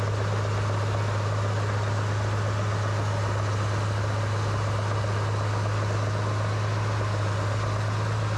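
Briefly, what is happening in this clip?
Small crawler dozer's diesel engine running steadily, heard close up from the operator's seat as the dozer pushes snow with its blade: a loud, even low hum that holds without change.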